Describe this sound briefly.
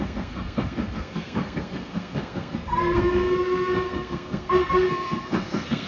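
LMS Stanier Black Five steam locomotive 5428 working hard on approach.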